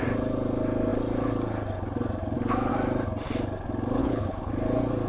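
Yamaha XT250's single-cylinder four-stroke engine running at low speed off-road, the throttle eased on and off about once a second. Two brief hissing noises come around the middle.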